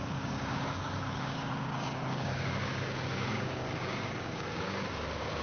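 Engine and propeller of a large radio-controlled scale PZL-104 Wilga model plane running steadily as it flies past low overhead, the pitch falling about one and a half seconds in as it goes by.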